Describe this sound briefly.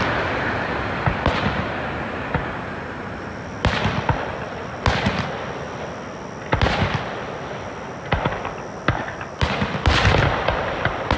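Aerial fireworks shells bursting.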